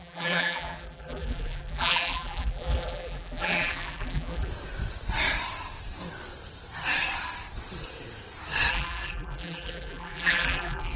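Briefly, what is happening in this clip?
People in an ice bath breathing loudly and deliberately.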